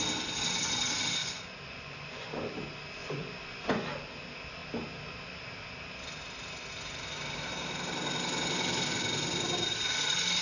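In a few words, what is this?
wood lathe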